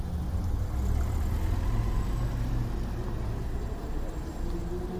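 Road traffic: a deep, steady rumble of idling and passing vehicles that swells about a second in and eases after three seconds, with a faint hum slowly rising in pitch near the end.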